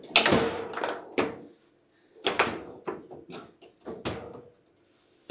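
Table football in play: sharp plastic clacks and knocks of the ball being struck by the rod figures and hitting the table walls, with the rods banging. They come in three quick flurries, then after a pause of about a second the knocking starts again near the end.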